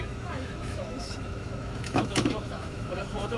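Tour bus driving through city traffic: a steady low engine and road rumble, with two sharp knocks a quarter-second apart about halfway through.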